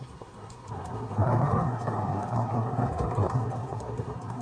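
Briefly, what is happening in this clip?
Rain falling steadily with two rolls of thunder.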